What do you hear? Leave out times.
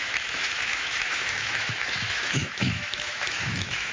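Audience applauding, starting a moment in and holding steady.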